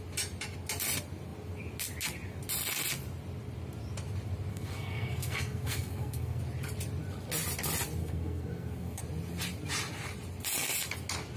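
TIG welding arc tack-welding a stainless steel handrail to its post: short hissing bursts of the arc, a few seconds apart and the longest about half a second, over a steady low hum from the welding machine.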